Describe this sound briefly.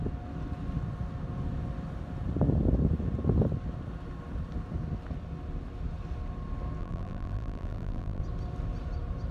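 Steady hum of a berthed long-distance car ferry's onboard machinery, several held tones over a low rumble.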